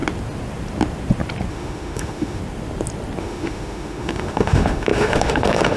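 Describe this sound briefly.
Close-miked chewing of M&M's candies: sparse faint mouth clicks.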